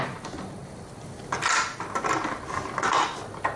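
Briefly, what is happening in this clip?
Clear plastic blister packaging of resin figures being handled and set down on a cutting mat.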